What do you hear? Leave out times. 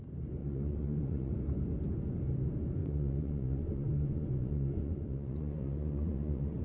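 Steady in-flight cabin noise of a Boeing 787.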